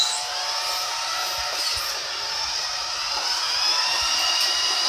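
Small electric motor and gears of a toy RC truck whining steadily while it tows a loaded plastic storage box, which slides and rumbles over the tiled floor. The whine's pitch rises and falls slightly with speed.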